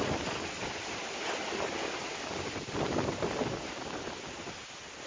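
Wind buffeting the microphone and rough-sea waves washing against a fishing boat's hull, rising and falling in surges every second or so.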